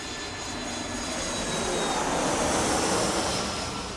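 Aircraft passing overhead: a rushing engine noise that swells to its loudest about three seconds in and then begins to fade.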